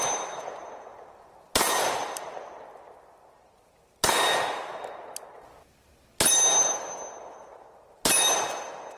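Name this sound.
steel target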